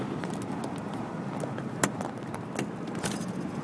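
Steady engine and tyre noise heard inside a car's cabin in slow highway traffic, with a few sharp clicks about two, three and three and a half seconds in.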